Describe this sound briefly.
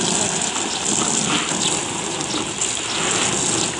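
A thick jet of watering water splashing onto bare soil and a banana plant: a steady, noisy rush and spatter.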